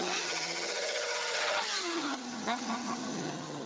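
Kawasaki stunt motorcycle's engine revving hard through a wheelie. The pitch climbs and holds high, drops about one and a half seconds in and holds lower, then dips and climbs again near the end.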